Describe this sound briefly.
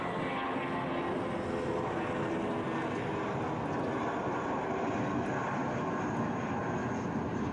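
Twin CFM56-7B jet engines of a taxiing Boeing 737-800 running at low taxi thrust. It is a steady rush of engine noise.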